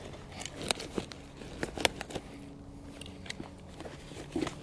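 Handling noise as a freshly caught sheepshead is stowed in a kayak fish bag: scattered sharp clicks, knocks and rustles of the fish grips, bag and hull, over a faint steady low hum.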